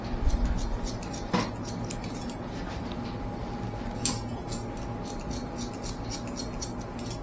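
Barber's scissors snipping hair in quick, irregular snips, with a couple of louder clicks among them.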